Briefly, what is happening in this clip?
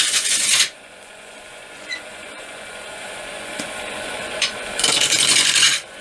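A roughing gouge cutting a spinning oak blank on a wood lathe, taking the corners off the square blank in loud, rattling bursts of cutting noise.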